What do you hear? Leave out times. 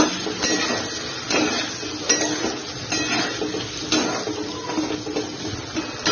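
Potato pieces frying in oil in a metal kadai, sizzling.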